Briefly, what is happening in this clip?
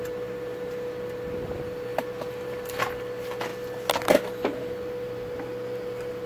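A steady hum at one pitch.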